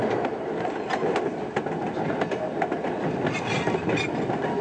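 Passenger coaches of the Rio Grande Ski Train rolling along, heard from aboard: a steady rumble with wheels clicking over rail joints at irregular intervals. A brief high squeal comes through about three and a half seconds in, as the train rounds a curve.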